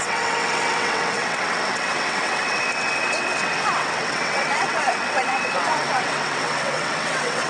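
Steady jet whine and rush from an Airbus A350-900 on the apron during pushback, a constant high whine over a lower hum.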